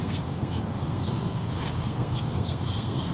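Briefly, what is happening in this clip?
Park ambience: a steady, high insect chorus, with many short bird chirps scattered through it over a low, even city rumble.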